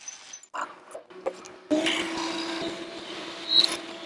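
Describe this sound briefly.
Milling machine spindle running an end mill through purpleheart hardwood, with the table fed by hand: a steady hum under the cutter's hiss and irregular sharp bites as it chews out a pocket.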